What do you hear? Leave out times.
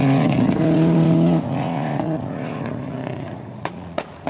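Rally cars driven hard on a gravel stage: engines revving high and stepping up and down through the gears, with stones clicking off the bodywork.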